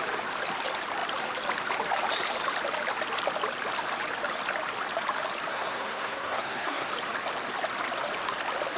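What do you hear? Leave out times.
Shallow rocky stream flowing, a steady rushing trickle, with small scattered splashes and clicks of hands working in the water.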